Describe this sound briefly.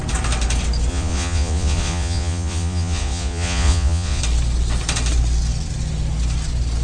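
Shopping cart rolling over a concrete floor, its wire basket and wheels rattling in a steady run of small clicks over a low steady hum.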